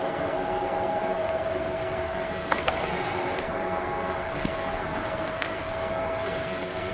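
Steady machinery hum with a held steady tone, and a couple of sharp clicks about three seconds in.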